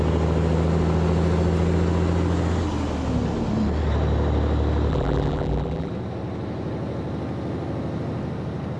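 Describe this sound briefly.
Peterbilt 362 cabover's Caterpillar diesel pulling hard under load.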